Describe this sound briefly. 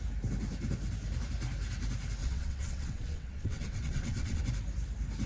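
Leo&Leo Carbon Line wax-core colored pencil faintly scratching over paper as it colours.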